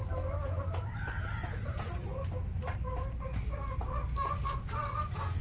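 A hen clucking in a long series of short, repeated notes.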